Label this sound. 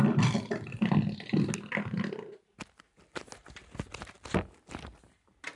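music recording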